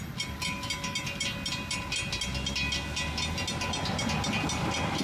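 Railroad grade-crossing bell ringing with fast, even strikes while the crossing lights flash and the gates rise after the train has passed. A low rumble underneath grows louder about halfway through.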